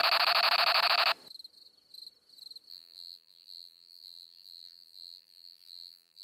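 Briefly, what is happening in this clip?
Crickets chirping in a steady, regular rhythm, high-pitched.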